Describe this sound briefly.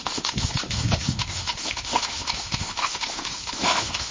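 A boxer dog snapping at the jet from a squirting toy water pistol.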